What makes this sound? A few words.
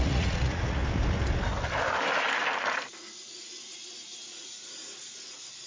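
bicycle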